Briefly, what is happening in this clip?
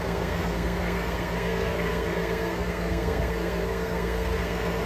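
Steady hum of a running motor, unchanging throughout, with a few faint light taps.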